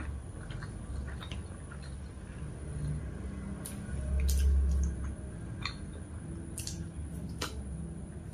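A person chewing satay close to the microphone, with wet mouth sounds and a few sharp little clicks, over a steady low hum. A louder low rumble swells for about a second near the middle.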